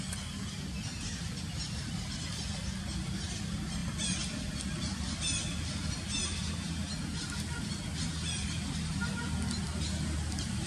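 Outdoor ambience: a steady low rumble, with a few short, faint, high warbling bird chirps scattered through it.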